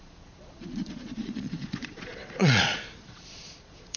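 A faint low murmur, then one short voiced exhalation from a person, falling in pitch, about two and a half seconds in.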